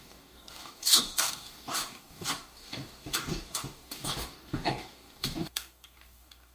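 Dog sounds: a run of about ten short yips and whines, coming roughly two a second, which stops about a second before the end.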